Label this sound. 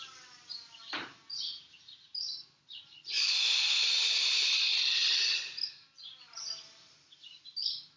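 breathing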